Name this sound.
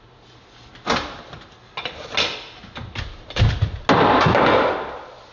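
knocking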